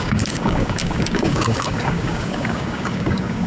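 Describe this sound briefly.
Low water and wind noise around a bass boat, with scattered small clicks and knocks from a fishing rod and gear being handled.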